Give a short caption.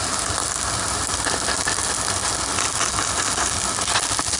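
Eggs with chopped spring onions sizzling and crackling in a little olive oil in a nonstick frying pan, with a plastic spatula stirring and scraping at times.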